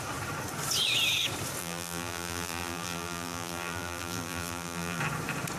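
Short high squeal from a young macaque about half a second in, over faint outdoor background with scattered light clicks.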